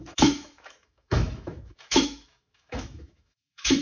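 Nerf Titan air-powered rocket launcher firing foam missiles: about five sharp "fwoomp" blasts of released air, each dying away within half a second, coming roughly a second apart.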